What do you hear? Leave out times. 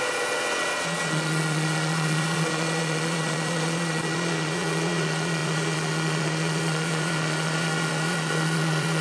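CNC router spindle running steadily while its knurled, fluteless ceramic/glass-cutting bit grinds through a carbon fiber sheet.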